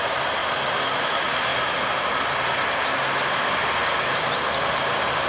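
Diesel-hydraulic shunting locomotive (Romanian class 82) running as it moves away along the station track: a steady engine drone with a low hum.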